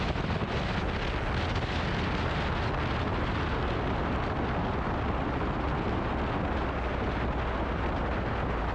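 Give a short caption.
Wind rushing over the microphone together with a motorcycle engine running at a steady cruise, a constant low rumble with no changes.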